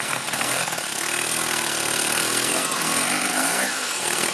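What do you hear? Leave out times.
Trial motorcycle engines revving in repeated short blips, the pitch rising and falling again and again as the bikes are worked over rocks and roots.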